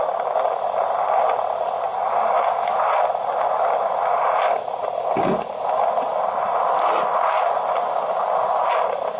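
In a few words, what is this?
static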